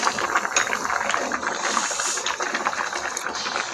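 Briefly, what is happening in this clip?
Hotpot broth boiling in the pot: a steady bubbling with many small crackles and ticks.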